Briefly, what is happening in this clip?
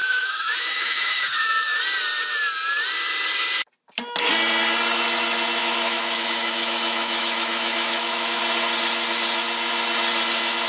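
Workshop power tools running in turn. First a belt grinder hums steadily as the steel knife blade is ground.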